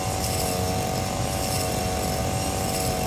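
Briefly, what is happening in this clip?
Brush cutter's small engine running steadily while cutting grass.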